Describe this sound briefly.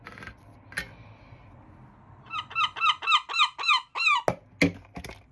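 Herring gull pecking tuna out of a plastic tub, its bill knocking in quick sharp taps against the plastic.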